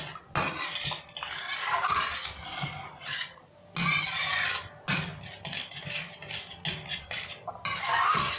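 Flat metal spatula stirring and scraping thin gravy around a metal kadhai, with irregular scrapes and a few sharp clinks of the spatula against the pan.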